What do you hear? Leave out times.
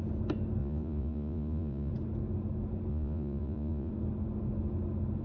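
Car driving at highway speed, heard from inside the cabin: a steady low rumble of road and engine noise with a constant low hum.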